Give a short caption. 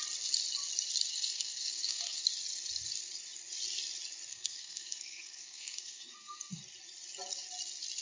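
Gusty wind rustling dry flower petals and leaves: a steady high hiss that swells and eases with the gusts.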